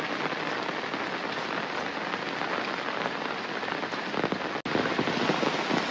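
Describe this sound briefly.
Steady rain falling on plants, roofs and wet paths.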